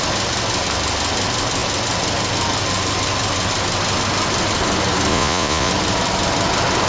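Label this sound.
car engine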